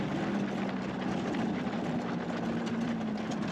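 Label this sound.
snowmobile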